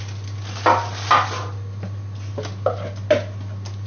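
Kitchen handling noises: a plastic-lined baking pan set down on a tiled counter and a silicone spatula picked up, giving a few short clatters and knocks, the loudest about a second in. A low steady hum runs underneath.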